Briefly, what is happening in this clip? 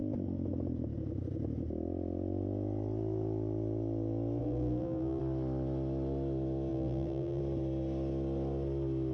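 Off-road vehicle engine running under throttle while riding, its pitch rising and falling as the throttle works.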